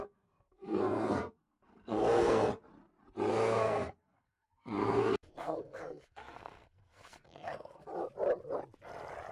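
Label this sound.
bear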